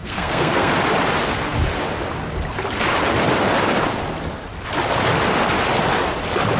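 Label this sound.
rushing noise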